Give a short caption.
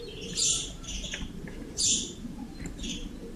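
Computer mouse clicks and keyboard key presses: about nine short, sharp clicks at irregular intervals, over a faint steady low hum.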